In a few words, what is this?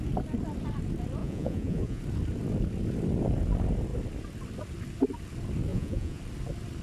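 wind noise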